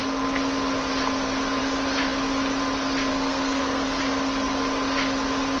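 Steady electrical hum with hiss from just-switched-on equipment. The hum is a single constant tone that starts abruptly and cuts off suddenly near the end.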